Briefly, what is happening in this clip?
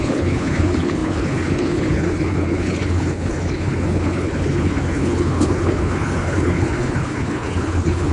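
Motor vehicle engine running steadily, a low hum with a steady higher tone over traffic noise.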